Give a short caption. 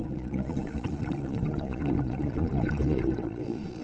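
Muffled rushing and gurgling of water heard underwater.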